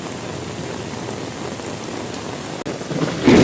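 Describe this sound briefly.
Steady rain with thunder.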